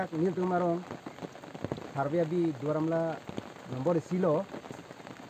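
Steady rain falling, a continuous hiss under a man's voice as he talks in three short spells.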